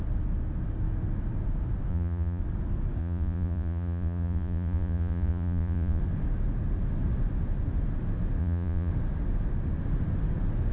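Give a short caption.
Inside a Nissan Ariya 87 kWh 2WD electric SUV: loud, steady road, tyre and wind noise while running near its top speed of about 165 km/h on winter tyres.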